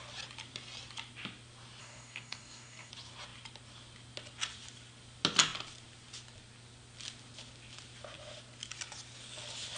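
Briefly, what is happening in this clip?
Cardstock and foam board being handled while a hot glue gun is worked along the edge: scattered soft rustles and small clicks.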